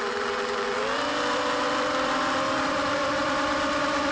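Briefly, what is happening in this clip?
Brushless motors of a 250-size FPV racing quadcopter, picked up by its onboard camera.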